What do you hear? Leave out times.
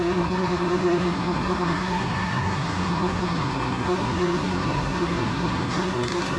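A 1953 Detroit Diesel two-stroke power unit driving a Corley circular sawmill, running steadily at a constant speed with the blade spinning free and no drop in speed from a cut. Occasional faint knocks are heard over it.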